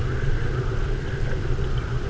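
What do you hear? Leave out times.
Small waves lapping against the plastic hull of a Malibu 2XL sit-on-top kayak riding at anchor, with steady wind rumble on the camera microphone.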